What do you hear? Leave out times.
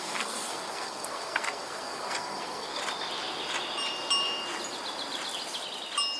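Outdoor ambience of insects chirring steadily at a high pitch.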